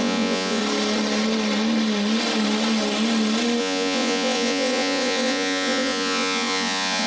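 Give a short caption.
Turbocharged Cummins diesel of a pro stock diesel pulling truck at full power under heavy load while pulling the sled. The engine note is held high and steady and wavers quickly in pitch at times, with a faint high whine far above it.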